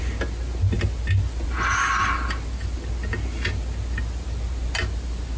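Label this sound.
soldering tools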